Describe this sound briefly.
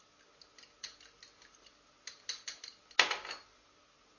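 A glass thermometer clinking against the inside of a glass Erlenmeyer flask as a zinc powder, iodine and water mixture is stirred: a run of irregular sharp clinks.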